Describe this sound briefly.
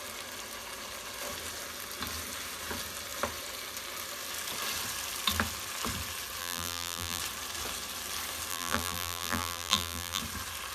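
Chicken pieces cooking in a pot with a steady hiss, while a wooden spatula stirs them.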